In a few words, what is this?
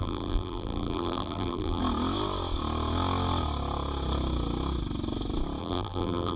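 motorcycle engine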